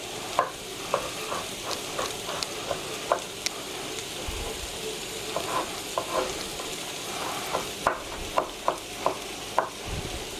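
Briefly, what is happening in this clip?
Diced champignon mushrooms sizzling as they fry in a frying pan, stirred with a spatula that scrapes and clicks against the pan in frequent short knocks.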